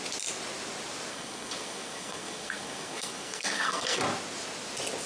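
Small scissors snipping paper by hand: a few faint, separate snips and clicks.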